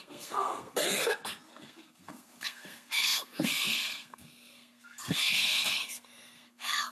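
A person making harsh coughing and gasping sounds in about six short bursts, the loudest about a third of the way in and again near three-quarters.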